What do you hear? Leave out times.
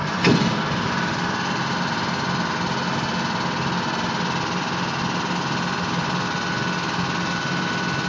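Tugboat's diesel engine running steadily, a drone with several steady tones.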